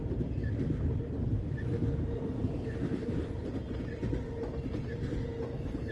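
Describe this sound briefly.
Double-stack intermodal well cars of a freight train rolling past at speed, wheels clacking over the rail joints, with a steady tone from the wheels running underneath.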